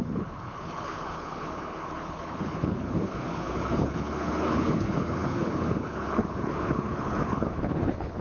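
A car's engine and road noise heard from inside the moving car as it drives up a steep street, getting louder about two seconds in.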